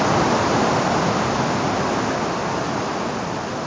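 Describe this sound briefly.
Water spilling over a low dam and rushing through the rocky river below: a steady rush of white water.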